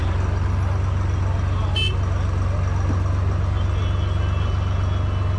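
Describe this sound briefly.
A steady low vehicle engine drone under a constant hubbub of crowd voices, with a few short high toots and clicks scattered through it.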